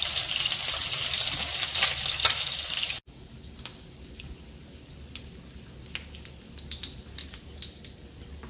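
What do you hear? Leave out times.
Chicken wings frying in hot oil in a pan.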